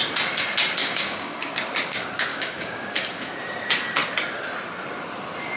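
Light, quick slapping taps of fingertips patting a skincare product into the face: a rapid run of about a dozen taps over the first two and a half seconds, then a few more scattered taps a little later.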